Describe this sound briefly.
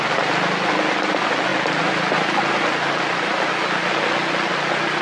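Steady rain falling on forest foliage, with scattered louder drop ticks.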